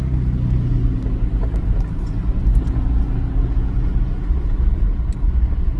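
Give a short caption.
Double-stack intermodal container train rolling past close by: a loud, steady rumble of steel wheels on rail, with a few sharp clicks and clanks.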